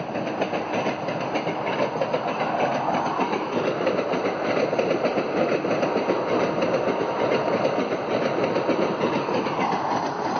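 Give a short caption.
WDM3D diesel locomotive running through a station without stopping.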